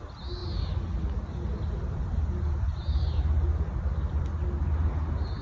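Birds calling: a short high call repeats three times, about two and a half seconds apart, over a steady low rumble.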